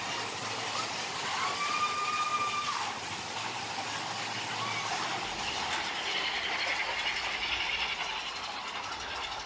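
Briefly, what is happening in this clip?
Big Thunder Mountain Railroad mine-train roller coaster running along its track, a steady rumble and rattle of the cars.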